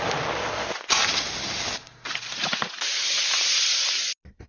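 A cut-up run of noisy sounds: a rushing noise, a sharp knock, a few clicks, then a hiss lasting about a second and a half that cuts off suddenly.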